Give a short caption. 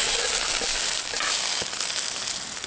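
Bacon and eggs sizzling in a frying pan over an open wood fire, with fine crackles and pops throughout.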